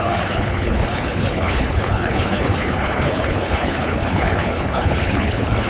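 Steady outdoor ambience: a low rumble and even noise haze, typical of wind on a handheld phone microphone, with faint sounds of people moving nearby.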